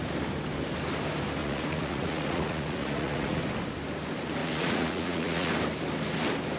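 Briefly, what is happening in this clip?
A boat's diesel engine running at steady speed, a low hum under the rush of water along the hull and wind buffeting the microphone.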